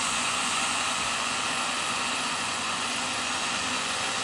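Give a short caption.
Claas Lexion 670 combine harvester threshing rapeseed.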